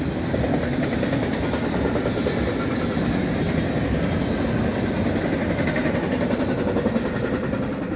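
Double-stack intermodal freight train passing, its steel wheels running on the rails in a steady noise. The noise begins to fade near the end as the last cars go by.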